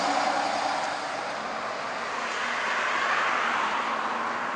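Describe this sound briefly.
Road traffic passing close by on a city street: cars, vans and a bus swell up and fade one after another, about four passes, over a steady background of traffic noise.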